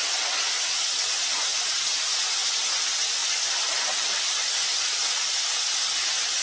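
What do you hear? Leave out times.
Water pouring down a rock waterslide and splashing into a swimming pool, a steady rushing hiss.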